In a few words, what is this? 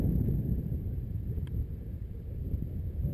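wind noise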